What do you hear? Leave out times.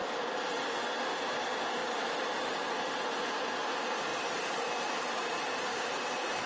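Homemade wood-gasification burner running: a loud, steady rushing noise of forced air and burning gas.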